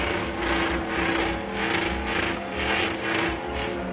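Pickup truck doing a burnout: engine revving hard with the rear tyres spinning, the sound surging and easing about two to three times a second.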